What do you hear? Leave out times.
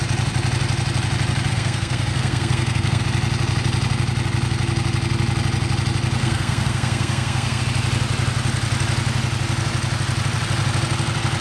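2005 Ducati Multistrada 1000 DS's air-cooled L-twin engine idling steadily.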